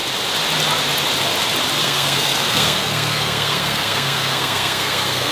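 Heavy rain pouring down onto a street, a steady even hiss, with a low hum underneath.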